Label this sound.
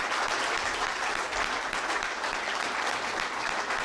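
crowd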